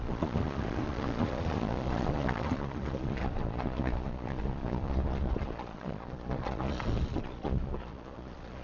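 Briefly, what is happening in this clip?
Strong wind buffeting the microphone over the steady rush of waves along a small sailboat's hull as it sails upwind in rough seas, with a few brief splashes of spray.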